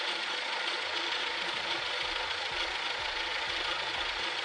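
Car engine idling steadily while the radiator is topped up with coolant, the running engine drawing the coolant into the cooling system.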